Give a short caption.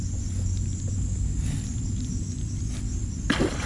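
Night ambience on the water: a steady high-pitched insect chorus over a low rumble of water against the kayak hull.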